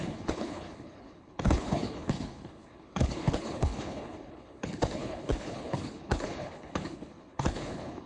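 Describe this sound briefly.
Fireworks display: rapid volleys of sharp bangs as aerial effects burst overhead.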